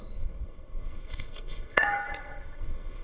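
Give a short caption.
Cast-iron brake discs being handled.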